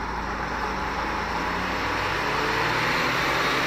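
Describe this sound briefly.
Heavy fire engine driving past close by.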